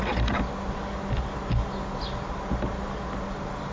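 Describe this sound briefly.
Computer keyboard keys tapped in a few scattered bursts over a steady buzzing hum.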